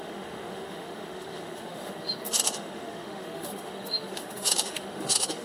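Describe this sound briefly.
Steady low rumble of a car heard from inside its cabin.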